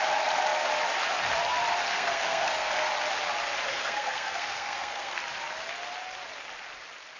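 Concert audience applauding and cheering, fading out steadily to silence near the end.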